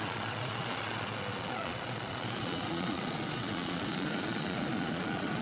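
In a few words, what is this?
fire engine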